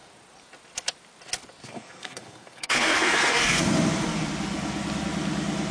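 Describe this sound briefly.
A Ford Mustang GT's 5.0-litre V8 starting up, heard from inside the cabin.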